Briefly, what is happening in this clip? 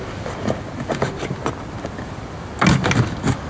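Scattered knocks, taps and clicks from hands handling the worn interior of an old caravan: rummaging among loose wiring on the floor and pushing at the ceiling panels.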